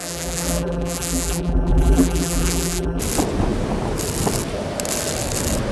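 A steady rasping noise with a high hiss that swells and fades about once a second.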